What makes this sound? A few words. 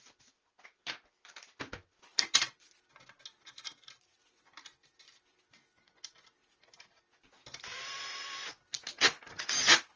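drill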